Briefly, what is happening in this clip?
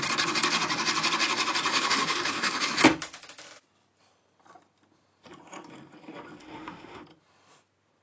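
Hacksaw cutting a stainless steel nut clamped in a vise.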